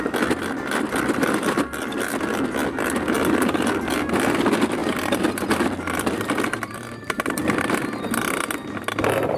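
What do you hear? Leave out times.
Plastic toy dump truck loaded with toy cars being pushed along the ground: a continuous rolling rattle of its plastic wheels and jostling load.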